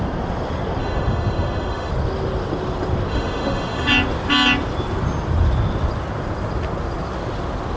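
Hi-rail pickup truck's horn giving two short toots about three and a half seconds in, over a steady low rumble.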